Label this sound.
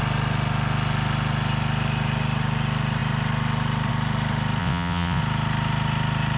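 lawn mower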